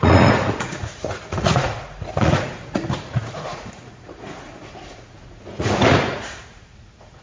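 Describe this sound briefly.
A new brake disc handled out of its cardboard box and set down on the garage floor.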